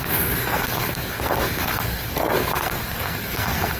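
Footsteps crunching through dry leaf litter and sticks, with irregular crackling and a few sharper twig snaps around two to three seconds in.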